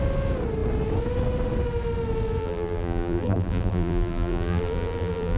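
Whine of a 5-inch FPV racing quadcopter's Multistar Elite brushless motors and HQ 5x4.5 bullnose props, rising and falling with the throttle. The pitch drops and snaps back sharply about three and a half seconds in, in the dive, and climbs near the end, over a low rumble.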